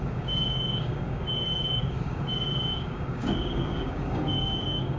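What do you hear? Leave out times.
Inside a light-rail train, a steady low rumble as the train draws in and stands at the platform.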